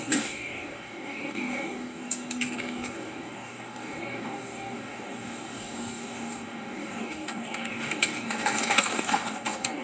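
A short laugh, then scattered clicks and crinkles of a plastic water bottle and a drink-mix packet being handled, with a denser run of clicks near the end.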